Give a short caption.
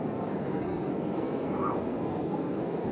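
Steady rush of river water pouring over a low-head dam.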